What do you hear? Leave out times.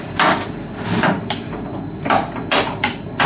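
Irregular clicks and taps of small lock hardware being handled and worked on the edge of a sliding patio door sash.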